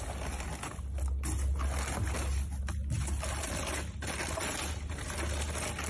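Foam packing pieces and a clear plastic bag rustling and crinkling as a car head unit is unpacked, with a few light knocks from handling.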